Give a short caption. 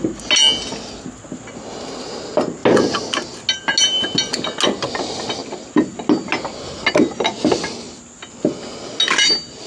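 Steel U-bolts being worked into the sleeved holes of an aluminum suspension housing: irregular metal clinks and knocks, some with a short ring.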